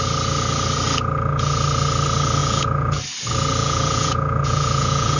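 Airbrush spraying paint: a steady hiss over a low hum and a high whistling tone. It cuts out briefly about halfway through, then starts again.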